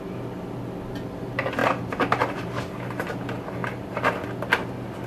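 A scatter of light clicks and knocks from kitchen items being handled, a quick cluster about two seconds in and then single taps every half second or so, over a steady low hum.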